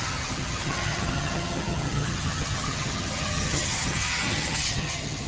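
Wind rumbling on the microphone while riding a spinning jets fairground ride, over the ride's running and the hall's fairground noise, with a brief hiss about three and a half seconds in.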